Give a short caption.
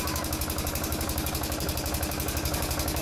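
An engine running steadily with a fast, even pulse.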